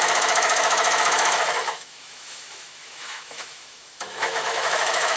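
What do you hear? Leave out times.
Overlocker (serger) running at a steady speed, overlocking the raw bottom edge of a lightweight jacket. A few light clicks come before it starts.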